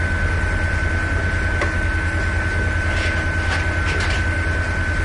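Steady low hum and a constant thin whine on a phone line whose far end has dropped out, with a few faint clicks and no voice coming through.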